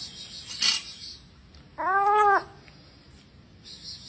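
A kitten trapped in a floor drain meowing once, about two seconds in: a single call of about half a second whose pitch rises and falls.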